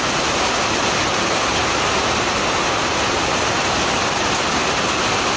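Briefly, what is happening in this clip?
Heavy downpour of big-drop rain, driven sideways, falling steadily onto wet pavement and puddles.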